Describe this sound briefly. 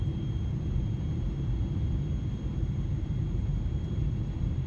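Airliner cabin noise during descent: a steady low rumble of engines and airflow, with a thin, steady high-pitched whine above it.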